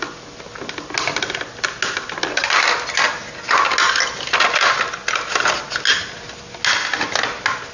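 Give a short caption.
Small screwdriver clicking and scraping against the plastic housing and retaining tabs of a BMW E36 climate control unit as the circuit board is pried out from the back.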